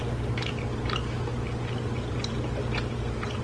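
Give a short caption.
Soft chewing and small mouth clicks of a man eating a bite of air-fried shark meat, faint over a steady low hum.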